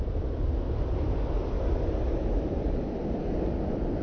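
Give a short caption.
Strong wind blowing across the microphone over ocean surf: a steady, deep rushing noise with no breaks.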